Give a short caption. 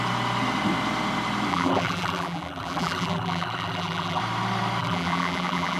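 Diesel engine of a 1999 Crane Carrier garbage truck running, its revs stepping up and down as it drives the hydraulic lifting arm of the Impac CSL body.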